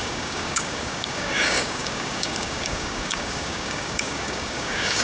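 Close-up eating sounds from a person biting and chewing a cooked fish: scattered sharp mouth clicks and smacks, with two short soft noisy bites or slurps about one and a half seconds in and near the end.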